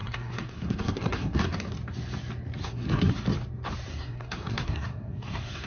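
Hands rubbing and pressing kraft paper down onto the glued back of a canvas: soft paper rustling with many small taps and crinkles.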